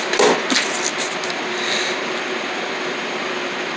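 One short knock about half a second in and a few faint ticks, then steady low hiss of room tone.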